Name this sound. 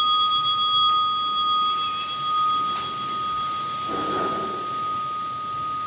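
bell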